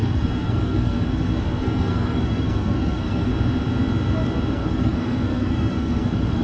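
Steady machinery hum and fan noise with a low rumble and several faint, steady high whining tones.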